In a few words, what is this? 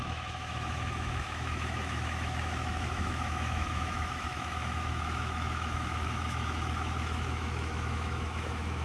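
skid-steer loader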